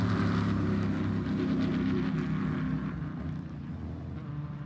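Off-road race car engine running hard at steady revs, growing quieter after about three seconds.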